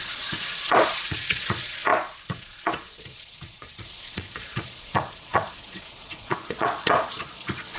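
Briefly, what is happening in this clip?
A pestle strikes into a stone mortar of garlic cloves and ginger, a dozen or so sharp ringing knocks as they are crushed to paste.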